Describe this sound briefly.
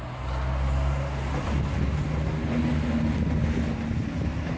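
ScotRail diesel multiple unit passing, its underfloor diesel engines droning with a low rumble from the wheels.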